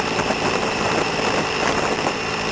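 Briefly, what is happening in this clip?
Vespa scooter engine running steadily at a constant cruising speed, under a rush of wind and road noise from riding.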